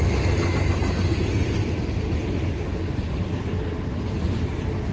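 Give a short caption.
Freight train rolling past.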